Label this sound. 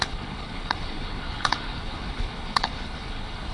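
mouse and keyboard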